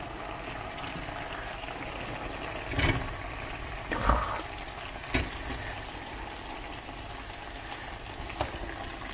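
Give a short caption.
Cauliflower florets being broken apart by hand.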